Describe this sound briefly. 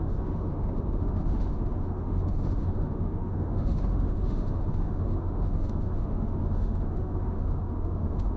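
Car driving noise picked up by a dash cam inside the car: a loud, steady rumble of engine and tyres on the road.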